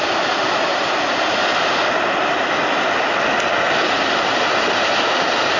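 Ocean surf breaking: a steady rush of heavy waves, swelling slightly in the middle, with a few faint high ticks.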